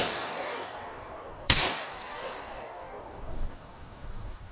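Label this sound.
rifle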